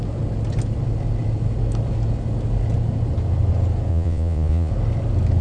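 Interior noise of a vehicle driving on a snow-covered road: a steady low engine and road drone that comes up suddenly at the start and holds.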